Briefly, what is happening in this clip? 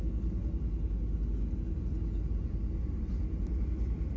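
Cabin noise of a KLM Boeing 737-700 rolling along the runway after landing.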